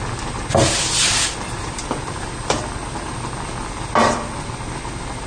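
A dark metal cake pan set down on a wooden pastry board with one sharp knock about four seconds in, the loudest sound. Lighter clicks and a short hiss come about half a second in, and another small click about two and a half seconds in.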